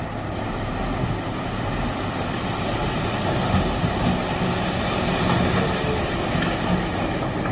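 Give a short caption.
Dump truck's diesel engine running as the tipper bed rises and the load of soil and rock slides out onto the ground.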